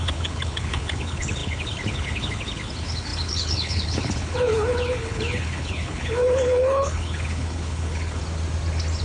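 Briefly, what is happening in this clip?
Songbirds singing in the background: runs of quick, repeated downward-slurred whistled notes, the runs coming again and again.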